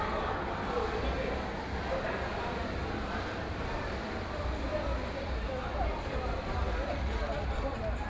Taipei EXPO Park, Taiwan - Soundwalk
Walking through the bazaar, Various shops voices, Binaural recordings, Zoom H4n+ Soundman OKM II